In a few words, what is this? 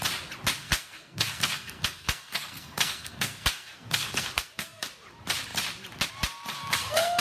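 whip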